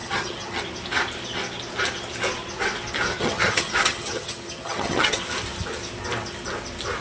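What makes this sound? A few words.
dog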